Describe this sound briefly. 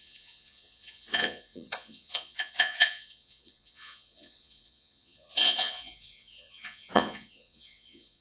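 Shredded cabbage, potato and egg mixture sizzling in hot oil in a nonstick frying pan on low heat.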